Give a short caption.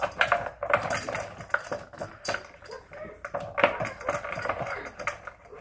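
Red plastic dog treat puzzle toy clicking and rattling as a small dog noses and pushes at its cups and perforated plastic ball lids: a quick, irregular run of light plastic knocks.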